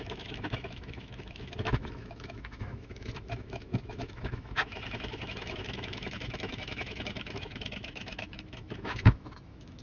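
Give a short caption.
Small screws being driven into a spur gear cover on a model car's transmission, with scattered clicks of small parts and tools being handled.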